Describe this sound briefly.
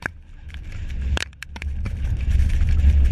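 Mini Countryman S ALL4 driving through deep snow on lake ice: a low engine and road rumble with crunching and many sharp crackles of snow and ice against the wheel and body.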